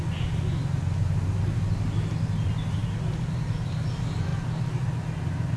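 Steady low rumble with a few faint high bird chirps over it.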